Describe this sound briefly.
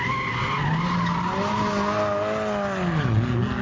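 Rally car's engine revving hard through a tarmac corner with its tyres squealing; the revs climb and hold.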